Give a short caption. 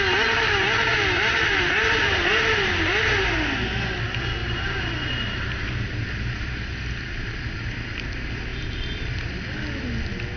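Several motorcycle engines revving among a pack of bikes, pitches rising and falling.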